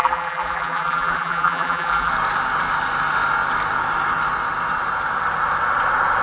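Steady diesel engine sound from a sound-fitted 00 gauge model locomotive, played through its small onboard speaker.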